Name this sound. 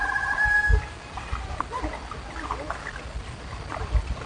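rooster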